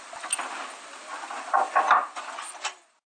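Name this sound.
rain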